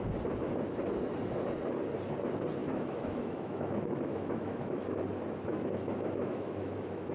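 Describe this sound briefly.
Distant fireworks finale: a continuous rolling rumble of many shell bursts overlapping.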